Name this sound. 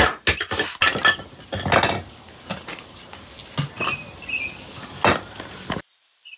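knocks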